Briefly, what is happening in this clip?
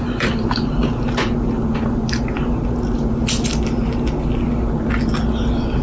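Close-up eating sounds: biting and chewing a red hot sausage in a soft bun.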